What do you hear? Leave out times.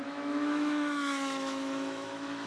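2022 Audi R8 LMS GT3 Evo II's 5.2-litre V10 race engine accelerating hard past: the note climbs and grows loud.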